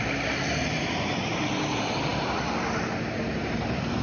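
2023 New Flyer XE40 Xcelsior CHARGE battery-electric city bus driving by at low speed, its electric drive giving a steady whine over the constant noise of city street traffic.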